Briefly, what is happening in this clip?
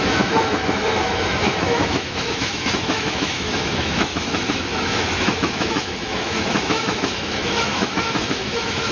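Coal train's hopper cars rolling past at track side: a steady rumble with wheels clacking over the rail joints.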